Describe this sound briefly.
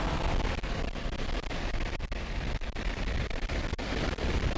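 Cars on the move: a loud, steady rumble of road and wind noise.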